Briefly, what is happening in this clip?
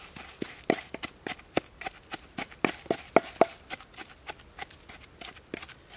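Wooden pestle pounding chilies and garlic in a mortar.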